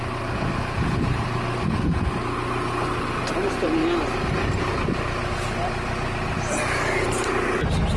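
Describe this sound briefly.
Steady engine hum and cabin noise heard from inside a pickup's cab, with faint voices underneath.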